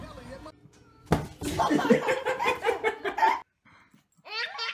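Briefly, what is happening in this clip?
A baby and a man laughing hard, in two long spells of laughter with a short pause between.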